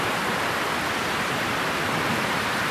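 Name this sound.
boat wind noise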